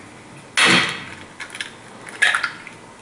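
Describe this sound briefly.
Two eggs being cracked and opened over a stainless steel bowl: a string of short knocks, taps and shell cracks.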